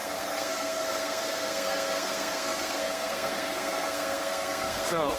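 Cooling fans of EG4 6000XP inverters running flat out, a steady loud rush of air with a steady multi-tone whine; the inverters are overloaded at about 100% on each leg. About four and a half seconds in, a brief louder sound sweeps sharply downward in pitch.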